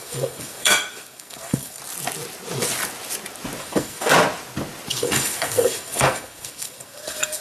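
Knife and raw pork handled on a wooden cutting board: a few sharp knocks of the knife and meat against the board, the loudest about a second in, about four seconds in and near six seconds, with quieter handling sounds between.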